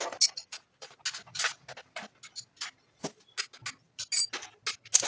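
Irregular metallic clicks and clinks of a spanner working the clamp nut of a bicycle saddle as it is tightened, with one sharper ringing clink about four seconds in.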